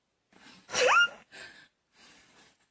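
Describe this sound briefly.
A person blowing soft puffs of air at a kitten from very close: a few faint puffs.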